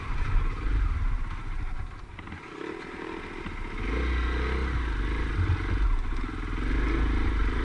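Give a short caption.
Off-road motorcycle engine running under changing throttle.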